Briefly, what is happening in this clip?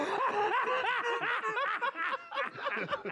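A man laughing hard.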